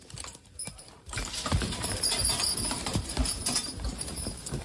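A draft horse walking with a two-wheeled log cart: hooves thudding on the forest floor, with metal jingling from the harness and cart. The sounds start suddenly about a second in, after a quieter stretch with a few faint thumps.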